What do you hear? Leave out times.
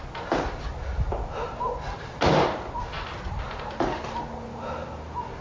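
Feet landing hard on a wooden plyo box during box jumps.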